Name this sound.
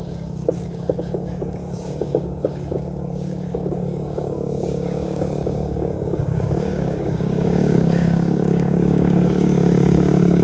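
vehicle engine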